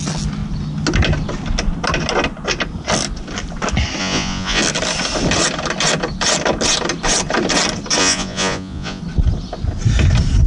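Hand ratchet with an extension clicking in quick runs as it turns a headlight mounting bolt, with one sharper knock near the end.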